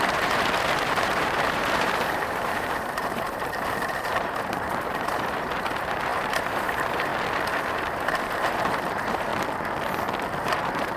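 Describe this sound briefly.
Trek 4900 hardtail mountain bike rolling over a gravel road: a steady rush of tyres on loose stones with rattling from the bike.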